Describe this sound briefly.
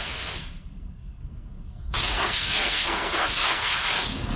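Two or three quick scrubbing strokes of a bicycle chain being pulled through a handheld chain-washer tool with soapy water.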